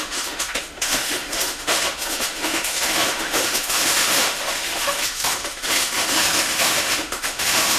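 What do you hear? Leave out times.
A plastic chip bag crinkling and rustling as it is handled.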